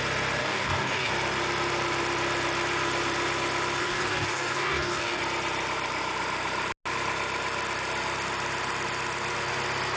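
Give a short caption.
Peugeot 406 coupé engine breathing through a K&N Apollo open intake filter, idling steadily.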